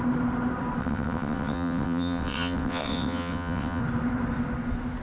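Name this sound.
bird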